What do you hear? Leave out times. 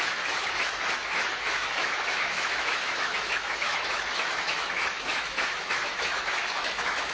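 Audience applauding steadily.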